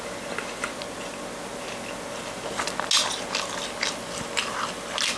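A person chewing a mouthful of odading, Indonesian fried dough bread, with scattered small mouth clicks and one sharper click about three seconds in.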